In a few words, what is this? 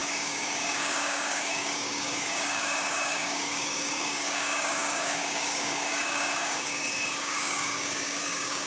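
hair dryer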